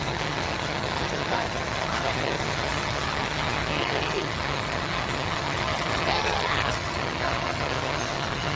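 Fire tanker truck's diesel engine running with a steady low rumble as it rolls slowly past over wet pavement, with a brief hiss about six and a half seconds in.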